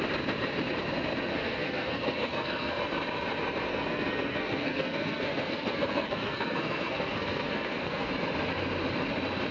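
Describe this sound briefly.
CSX freight train's tank cars and boxcars rolling past at a grade crossing: the steady, unbroken rumble of steel wheels on rail.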